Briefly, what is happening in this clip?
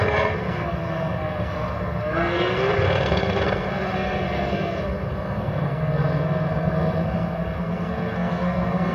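Porsche 911 GT3 Cup race cars' flat-six engines driving past.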